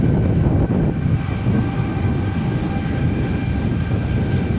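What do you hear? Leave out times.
Boeing 787's Rolls-Royce Trent 1000 jet engines spooling up to takeoff thrust.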